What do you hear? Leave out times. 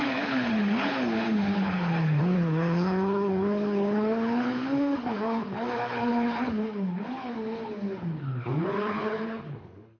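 Renault Clio rally car's engine at full throttle, revving up through the gears as it pulls away. Its pitch climbs and drops sharply at each shift.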